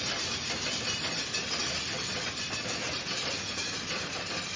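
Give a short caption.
Roller coaster train running on its track.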